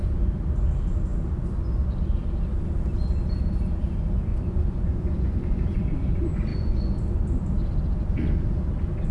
St. Barbara-Klinik Hamm-Heessen, Am Heessener Wald, Hamm, Germany - In the garden of St Barbara
… siting on a bench in the garden of the hospital; right on the edge of the forest; early evening, light is getting dim; an eerie mix of hums from the near by hospital, high flying planes, evening birds and voices in the garden…
… auf einer Bank im Garten des Krankenhauses sitzed; ganz am Rand des Heessener Waldes; Spätsommerabend; Licht schwindet und Geräusche werden lauter; elektrisches Summen der Klinkgebäude, mischt sich unheimlich mit anderen Klängen…